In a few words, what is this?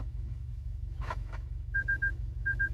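car chime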